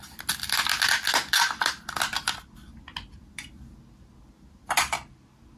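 Velcro ripping as the two halves of a plastic toy corn cob are pulled apart: a dense crackle lasting about two seconds, then a short second crackle near the end.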